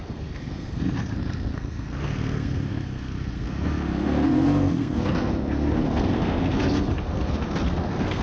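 Off-road motorcycle engine running as it rides over a rough dirt road, with wind rumbling on the microphone. About halfway through the engine revs up, and this is the loudest moment.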